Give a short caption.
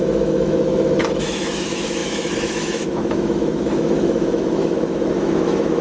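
Sóller electric tram in motion, heard from the driver's cab: a steady motor and gear hum with rail noise. Three short hisses break in.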